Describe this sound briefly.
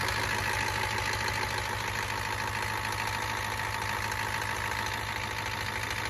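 1993 Ford F-250's 7.3 L IDI V8 diesel idling after a cold start from sitting for over a month.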